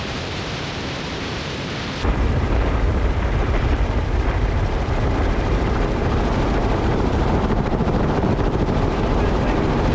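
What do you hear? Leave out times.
Robinson R44 Raven II helicopter in flight.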